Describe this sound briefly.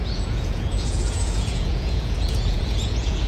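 Steady low rumble of ambient noise, with small birds chirping on and off throughout.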